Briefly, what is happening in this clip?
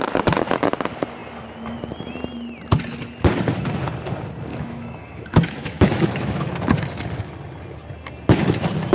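Fireworks display: aerial shells going off with sharp bangs.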